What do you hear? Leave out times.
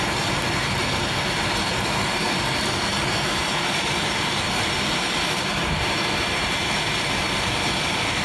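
Electric blower running, forcing air up through a charcoal forge's burning fuel: a steady rushing noise with a low motor hum.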